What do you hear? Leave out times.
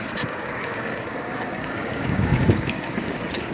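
Steady rush of wind and road noise from a bike riding along a paved street, with scattered clicks and rattles.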